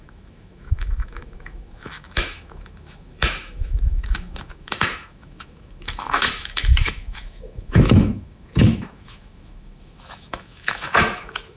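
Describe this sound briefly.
Hands handling small plastic slime containers and pulling soft clay from a plastic tray: scattered clicks and taps.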